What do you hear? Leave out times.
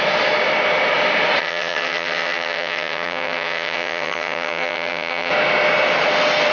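Airbus A320's turbines running at idle: a steady jet rush with a constant high whine.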